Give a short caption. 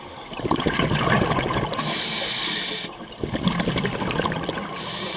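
Scuba diver breathing through a regulator underwater: a hissing inhale.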